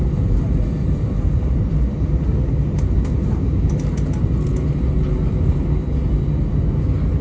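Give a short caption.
Steady low rumble inside an Airbus A320 cabin from its engines and rolling gear as it moves onto the runway for takeoff.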